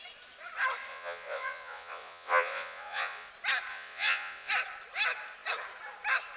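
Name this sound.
dog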